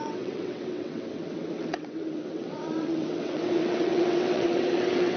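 Engine of a passing box truck, growing steadily louder as it approaches, with a steady hum under it. A single sharp knock about one and a half seconds in.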